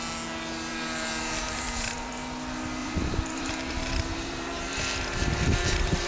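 Motor and propeller of a radio-controlled Cessna 177 Cardinal model aircraft in flight, a steady pitched drone. A few short low thumps come about halfway through and again a couple of seconds later.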